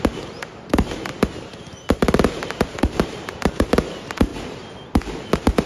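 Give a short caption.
Fireworks going off in a rapid, continuous barrage.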